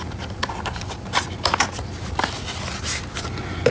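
Handling noise of a USB-C cable plug being fitted into the port on a Meta Quest 3 headset: light plastic rubbing and a few small clicks, the sharpest about one and a half seconds in.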